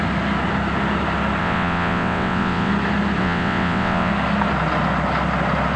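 Diesel engines of heavy machinery, a tracked excavator and crawler dozers, running steadily with a low drone; the engine note shifts about four and a half seconds in.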